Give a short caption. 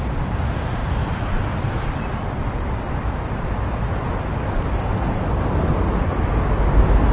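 Steady road traffic: cars driving along a multi-lane avenue and through the underpass below, a continuous rumble and tyre hiss.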